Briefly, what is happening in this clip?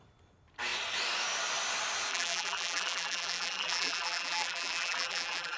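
Electric miter saw cutting wedge-shaped wooden shims from a pine block, in two runs.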